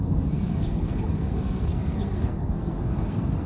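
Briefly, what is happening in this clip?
Outdoor ambience on calm water: a steady low rumble with a faint, even high hum and scattered faint high chirps.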